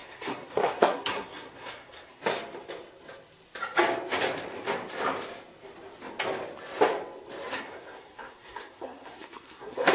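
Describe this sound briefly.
Sheet-metal top cover of a vent-free propane wall heater being worked back into place: irregular knocks, clanks and rattles of thin metal, several ringing briefly.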